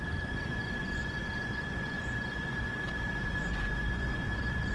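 Outdoor night ambience: a low rumbling background noise with a steady high-pitched tone and faint short chirps repeating about three times a second.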